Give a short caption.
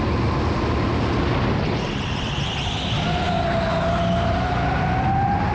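Racing go-kart at speed, heard from its onboard camera: a steady drive noise with a motor tone that rises and falls as the kart speeds up and slows for corners, and brief tyre squeal as it turns.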